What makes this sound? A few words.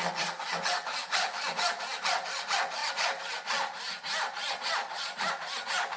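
hand saw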